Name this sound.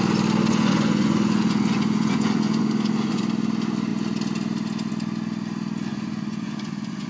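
lawn mower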